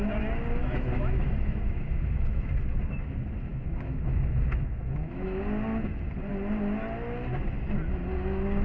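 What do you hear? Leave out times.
Subaru Impreza rally car's flat-four engine heard from inside the cabin under hard driving, revving up several times as it accelerates hard and dropping back between the pulls.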